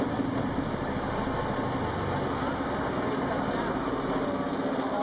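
Old multi-cylinder marine diesel engine with open valve gear, running steadily.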